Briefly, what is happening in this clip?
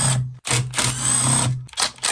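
Milwaukee M12 Fuel cordless impact driver backing the cover bolts out of a Stihl MS 260 chainsaw.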